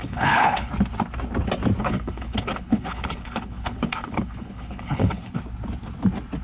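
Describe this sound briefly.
Hands and speaker wire rustling, scraping and knocking against plastic dashboard trim as the wire is fished up behind the dash: a run of irregular small clicks and scrapes.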